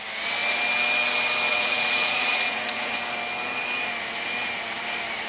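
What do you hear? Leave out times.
Handheld hair dryer switched on and running on its cool setting.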